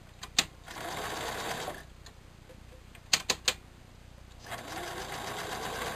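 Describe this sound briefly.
Domestic electric sewing machine stitching buttonholes through a terry-towel band.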